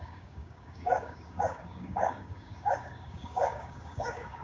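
Police K9 dog barking over and over in a steady rhythm, about one bark every half second or so.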